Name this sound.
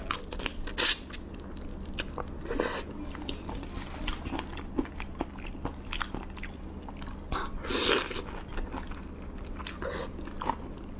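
eating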